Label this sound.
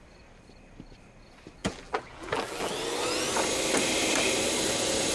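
vacuum cleaner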